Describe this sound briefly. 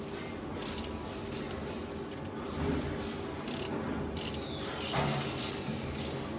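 Irregular metallic clicks and ratcheting from a T-handle wrench turning the adjusting bolts beside the wire-straightening rollers of a camless spring forming machine, over a steady low hum.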